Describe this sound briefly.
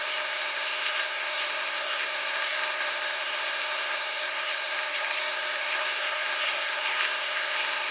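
VEVOR 6.5-gallon wet/dry shop vacuum with a 12-amp motor running steadily with a high whine, its hose and swivel brush head drawing up dry leaves and pine needles.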